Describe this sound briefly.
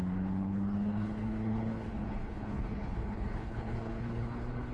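2005 Honda CBR600RR's inline-four engine running through a decatted Yoshimura exhaust while the bike is ridden, its revs rising and falling through the bends.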